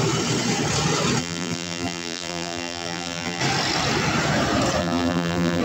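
Steady background noise of road traffic, with two short honks from a vehicle horn near the end, the second a little longer.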